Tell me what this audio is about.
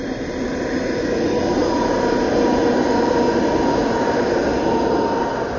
Soundscapes > Urban
Passing Tram 12
A sound of a tram passing by. The sound was recorded from Tampere, next to the tracks on the street. The sound was sampled in a slightly windy afternoon using a phone, Redmi Note 10 Pro. It has been recorded for a course project about sound classification.
outside, city, trolley, field-recording, traffic, tram, street, urban